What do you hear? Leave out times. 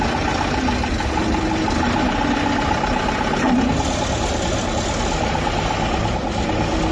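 Backhoe loader's diesel engine idling steadily, with a few short metallic knocks.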